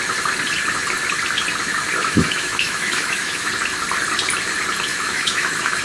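Battered potato pakoras deep-frying in hot oil in a karahi: a steady sizzle full of small crackles, the potatoes browned and cooked through. A single low thump about two seconds in.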